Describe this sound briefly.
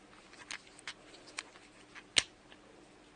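Soft tapping and button pressing: sharp, irregular clicks, sometimes in quick runs, over a faint steady hum.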